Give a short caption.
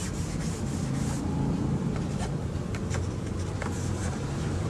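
Cotton balls rubbing machine oil into a sheet of inkjet-printed bond paper on a table.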